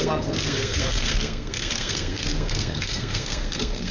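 Many press cameras' shutters clicking fast and overlapping, a steady crackle of clicks, with a brief voice near the start.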